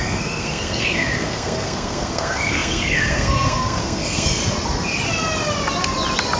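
Strong wind rumbling on the microphone, with several long calls over it that glide up and down in pitch and a couple of sharp ticks near the end.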